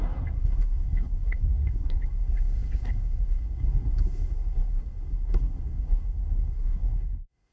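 Steady low road and tyre rumble inside a moving Nissan Leaf's cabin, with no engine note. About nine short high ticks, roughly three a second, sound near the start, and the rumble cuts off suddenly near the end.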